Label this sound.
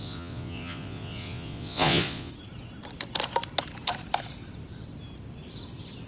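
airsoft rifle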